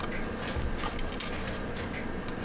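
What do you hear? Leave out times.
Light, scattered clicks and small metallic taps of steel tweezers handling a tiny watch movement plate.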